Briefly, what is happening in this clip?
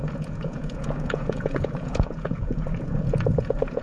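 Underwater sound through a camera's waterproof housing.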